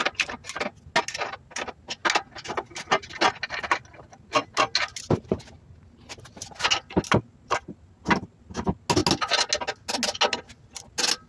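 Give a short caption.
Ratchet wrench clicking in quick runs with short pauses, tightening the clutch pressure plate bolts to the flywheel.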